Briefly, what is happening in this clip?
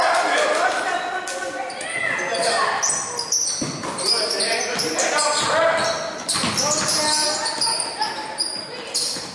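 Live youth basketball game in a gym: the ball bouncing on the hardwood court amid indistinct shouting voices of players and spectators, echoing in the large hall.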